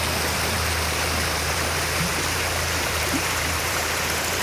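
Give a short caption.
Water of a river or stream flowing steadily, with water running over rocks at the bank, an even rushing hiss that does not change.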